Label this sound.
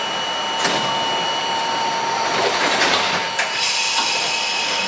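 subway train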